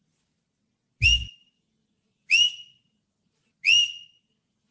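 Three short whistle-like chirps, about a second and a half apart, each sweeping quickly up and then holding a high note; the first has a low thump under it.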